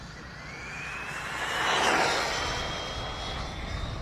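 Arrma Vorteks RC car's electric motor whining higher as it accelerates hard on a 6S battery, then holding pitch near top speed. Its noise swells to a peak about two seconds in as it passes and then fades.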